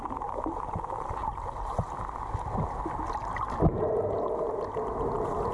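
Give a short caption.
Underwater sound heard through a camera's waterproof housing: muffled water rumble with a steady low drone and a few short knocks.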